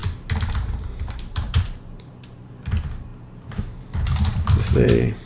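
Typing on a computer keyboard: uneven bursts of key clicks as terminal commands are entered, with a short lull about one and a half seconds in.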